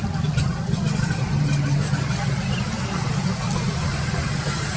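A large engine running steadily, heard as a low, even rumble.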